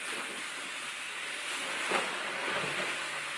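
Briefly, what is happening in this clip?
Malt grain (rye, caramel and pilsner malts) poured from a sack into a large stainless steel pot of water at about 72 °C to mash in, with a wooden paddle stirring.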